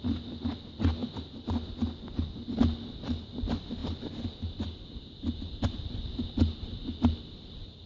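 Gerber Bear Grylls Ultimate survival knife shaving curls off a wooden stick for a feather stick: faint, short scraping strokes of the blade through the wood, roughly one a second, over a steady faint high hum.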